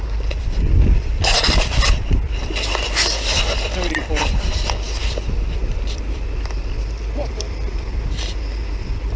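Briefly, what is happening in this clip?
Wind buffeting the microphone with a steady low rumble.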